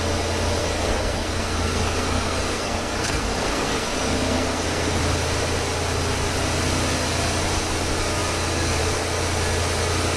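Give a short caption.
1991 Ford Mustang GT's 5.0-litre V8 idling steadily on a cold start. Its throttle body and idle air bypass have just been cleaned and fitted with new gaskets to cure a hunting idle.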